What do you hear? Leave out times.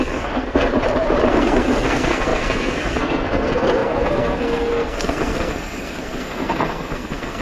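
Mountain e-bike rolling over a rough trail: continuous tyre and drivetrain noise with frequent knocks and rattles over bumps.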